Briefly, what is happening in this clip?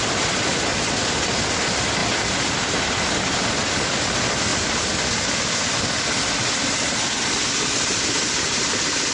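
Motorized corn sheller running steadily, with shelled kernels pouring from its chute into a sack.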